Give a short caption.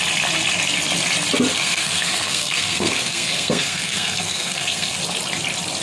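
Oyster meat sizzling as it fries in coconut oil, the sizzle slowly dying down.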